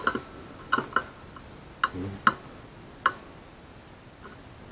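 A series of light, sharp clicks at uneven intervals, clustered in the first few seconds and sparser near the end, over a faint steady high-pitched whine.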